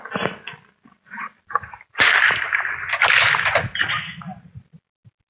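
Two sharp shots from a .22 rimfire rifle about a second apart, the first about two seconds in.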